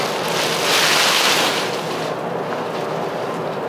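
Thin clear plastic bag rustling and crinkling as a pair of trousers is pulled out of it, loudest about a second in and dying away after about two seconds to a low steady hiss.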